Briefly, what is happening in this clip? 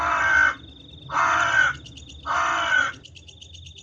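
Crows cawing.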